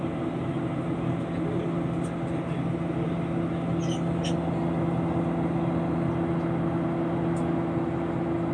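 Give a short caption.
Boeing 737-800's CFM56-7B turbofan engines during the climb after takeoff, heard inside the cabin as a loud, steady rushing drone with a low hum.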